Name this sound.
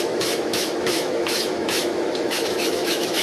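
wire brush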